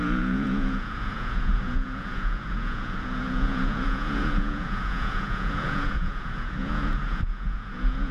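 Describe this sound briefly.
KTM EXC 350 four-stroke single-cylinder enduro engine revving up and down as the bike is ridden hard over loose gravel, over a steady rushing of wind and stones.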